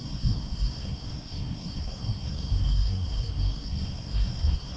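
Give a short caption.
Crickets chirping in a steady, even pulse.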